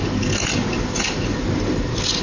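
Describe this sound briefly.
Small carving knife slicing into a piece of koa wood.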